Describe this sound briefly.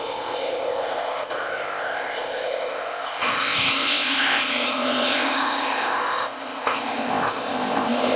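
BMW E36 320i STW race car's 2.0-litre naturally aspirated four-cylinder running at high revs as it passes, its pitch rising and falling several times as it accelerates and shifts. The sound cuts abruptly a few times between passes.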